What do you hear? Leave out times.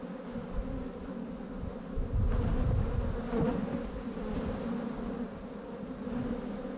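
A mass of honeybees buzzing steadily over an open hive box.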